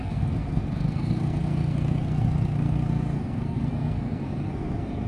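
Vehicle engines running close by over continuous traffic noise, with one steady engine hum swelling for about two seconds partway through and then fading.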